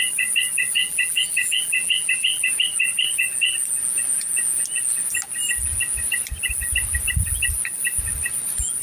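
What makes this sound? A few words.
bird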